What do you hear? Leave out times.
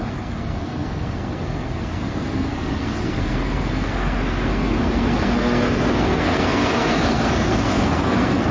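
Road traffic going by on a street: several vehicles pass one after another, each swelling up and fading away.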